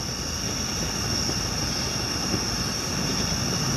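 Gas fire table flame burning with a steady low rushing noise, under a constant high-pitched insect trill.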